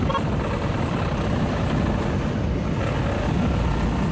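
Tata Ace Mega mini truck's diesel engine running steadily under way, heard from inside the cab. A brief double beep sounds right at the start.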